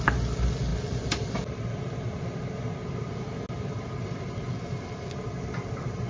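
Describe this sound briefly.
Wooden spatula stirring diced vegetables in a frying pan and knocking against the pan.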